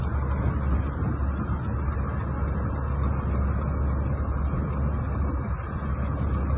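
Steady low rumble of idling fire truck engines on the bridge.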